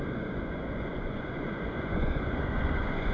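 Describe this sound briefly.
Rushing river whitewater: a loud, steady roar of rapids with wind on the microphone.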